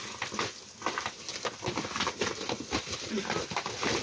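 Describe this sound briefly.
Woven plastic sacks rustling and crinkling faintly as they are handled, with irregular light clicks and scrapes.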